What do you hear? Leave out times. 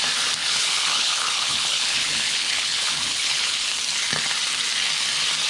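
Sea bass fillets sizzling as they fry in oil in a non-stick pan while they are turned over with a spatula.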